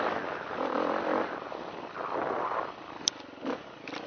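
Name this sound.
dirt bike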